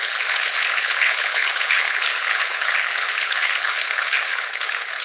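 Audience applauding: a dense, steady round of many hands clapping that tails off near the end.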